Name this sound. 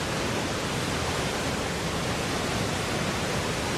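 birds, waterfall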